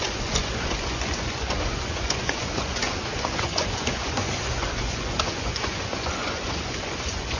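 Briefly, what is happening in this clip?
Rain falling: a faint, steady hiss with scattered ticks of individual drops.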